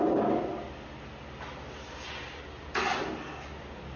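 Kitchen things being handled on a tabletop: a scraping knock lasting about half a second, then a sharper clatter about three seconds in.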